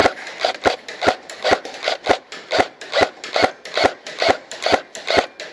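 Electric airsoft rifle, a G&G L85 AFV, firing single shots at a steady pace, about two to three sharp cracks a second, some fourteen in all, stopping about five and a half seconds in.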